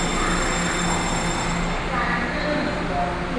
Luodong Station, Taiwan - walking out of the station
Station broadcast messages, walking out of the station, Zoom H4n+ Soundman OKM II
7 November, 08:39